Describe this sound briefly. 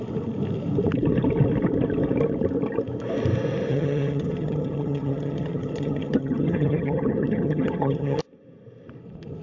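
Underwater ambience picked up by a camera housing: a steady low rumbling water noise.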